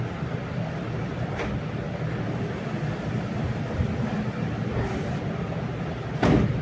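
A steady low mechanical hum fills the room, with a short loud sound about six seconds in.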